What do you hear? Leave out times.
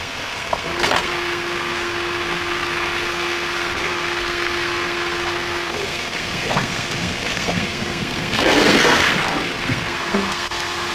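Swimming-pool water splashing.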